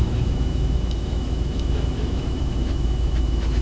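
A 2009 Dodge Ram 1500's 5.7 L Hemi V8 idling steadily, a low rumble heard from inside the cab.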